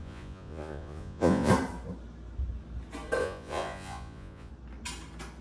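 Metal pots and pans clanking against each other as they are stacked into a plastic storage bin: a series of separate knocks and clinks, the loudest about a second in.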